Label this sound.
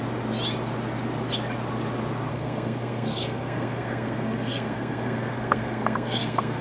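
bird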